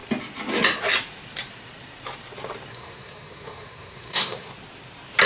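Hands handling jute twine and scissors: soft rustles and small clicks, then two sharp snips near the end as the scissors cut the twine.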